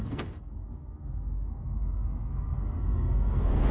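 Deep rumble inside the pontoon boat's cabin as it moves through ice, muffled at first and swelling louder and brighter over about three seconds before it cuts off suddenly.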